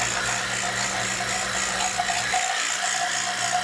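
An electric motor-driven machine running steadily with a hum and a rattle.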